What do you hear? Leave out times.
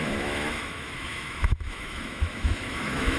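Motocross bike engine revving up and falling back again and again as it is ridden hard round a dirt track, heard from the rider's helmet camera with wind noise on the microphone. A few sharp knocks stand out.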